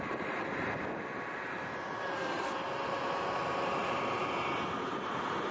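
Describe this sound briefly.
The 1998 Mack DM690S truck's Mack EM7 12.0 L inline-six turbo diesel engine running steadily, with a steady whine over the engine noise.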